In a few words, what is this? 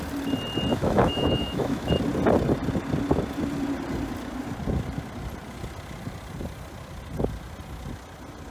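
farm machinery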